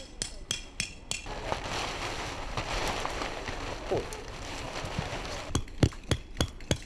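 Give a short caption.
A tent stake being hammered into snow: a run of quick sharp taps.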